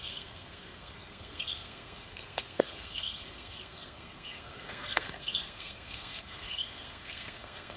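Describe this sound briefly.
Birds singing.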